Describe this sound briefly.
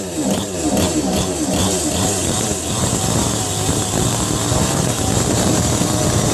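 Maestro Plus CS6500L two-stroke chainsaw.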